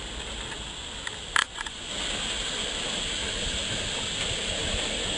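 Steam locomotive hissing steadily close by, with one sharp metallic clank about one and a half seconds in.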